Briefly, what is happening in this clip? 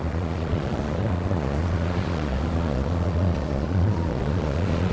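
Large motor yacht running at speed: a low, steady engine drone under the rush of its bow spray and wake, growing louder as it comes close.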